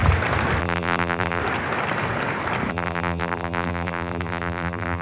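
Audience applauding: many people clapping steadily, tapering off slightly near the end.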